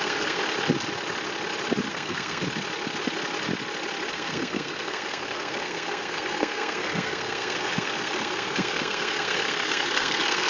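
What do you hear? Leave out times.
Electric angle grinder running steadily.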